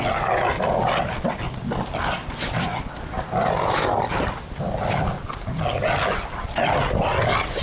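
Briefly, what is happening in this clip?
Two dogs, a Rottweiler and a husky-type dog, play-fighting.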